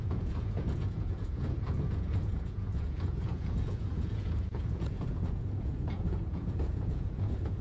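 Taipingshan Bong-Bong narrow-gauge forest train rolling along the track, heard from one of its open carriages: a loud steady rumble with irregular clacks of the wheels over the rails.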